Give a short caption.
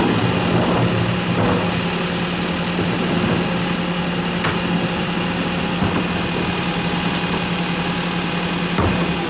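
Rear-loader garbage truck's diesel engine idling steadily, with a few sharp clanks and knocks from the wheeled carts being handled at the rear cart tipper.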